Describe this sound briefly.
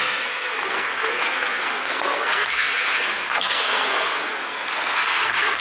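Ice hockey play: skate blades scraping across the ice in swelling hisses, broken by several sharp cracks of sticks and puck.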